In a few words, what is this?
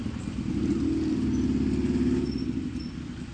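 motorcycle traffic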